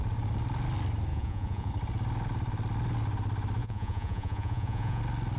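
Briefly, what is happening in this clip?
Motorcycle engine running steadily as the bike is ridden over a rough dirt road, heard from on the bike, with the revs rising and falling a little as the rider works the throttle.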